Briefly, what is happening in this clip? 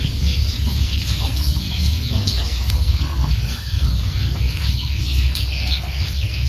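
Chicks peeping nonstop: many short, falling, high cheeps overlapping, over a low steady hum, with a few faint clicks.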